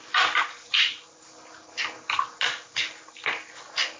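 Kitten's claws and paws on a sisal scratching post and sisal mat: an irregular run of soft, short scratches and clicks.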